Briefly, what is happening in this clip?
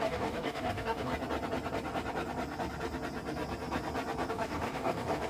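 Handheld butane torch burning steadily as it is passed over wet epoxy resin, popping surface bubbles and warming the resin so it self-levels.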